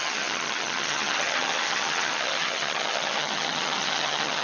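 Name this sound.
creek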